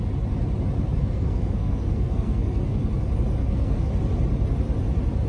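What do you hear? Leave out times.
Steady low rumble of a semi truck cruising at highway speed, heard from inside the cab: engine drone mixed with road noise.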